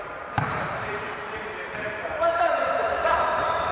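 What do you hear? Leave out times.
Indoor football game on a sports-hall court: shoes squeaking on the floor, the ball being kicked, and players shouting, all echoing in the large hall.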